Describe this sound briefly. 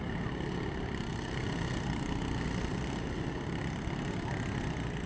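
Several lawn mower engines running together in a steady drone.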